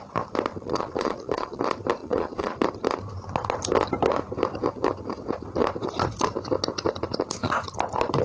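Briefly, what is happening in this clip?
Close-miked biting and chewing of brittle baked-clay pieces: a dense, continuous run of dry crunches and crackles as the pieces break up between the teeth.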